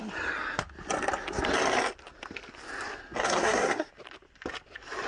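A person crawling through a low crawl space: bursts of scraping and crackling as a body and clothing drag and shuffle over the gritty floor, in several spells with short pauses between.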